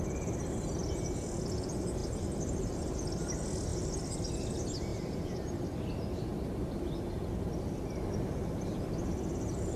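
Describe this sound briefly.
Outdoor nature ambience.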